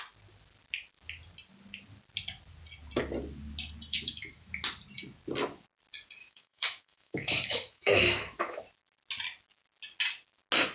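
Small plastic Lego bricks clicking and tapping as pieces are picked up, handled and pressed onto a part-built model, with a louder clack past the middle and another near the end.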